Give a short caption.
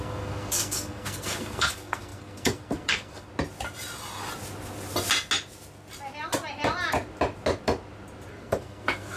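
A cleaver chopping roast meat on a wooden chopping block, with irregular knocks and metal-on-wood clatter, some in quick clusters. A steady low hum runs underneath.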